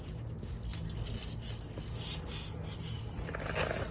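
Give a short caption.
Small bell on a feather wand cat toy jingling in short runs as the wand is twitched, with a few light clicks.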